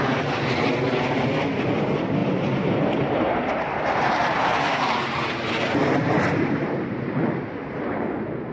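An airplane flying past, its engine noise loud and steady, easing somewhat near the end.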